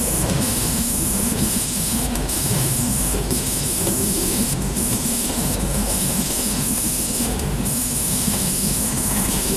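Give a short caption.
Twin-head rotary coax wire stripping machine running.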